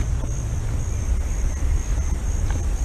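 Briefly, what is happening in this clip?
Forest insects trilling steadily at a high pitch.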